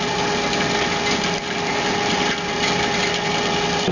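The bicycle generator stand's DC permanent-magnet motor spins by itself, turning the belt and the bike's rear wheel with a steady whine over an even whir. With no blocking diode in the circuit, the 12 V battery is feeding current back into the generator and running it as a motor, which drains the battery.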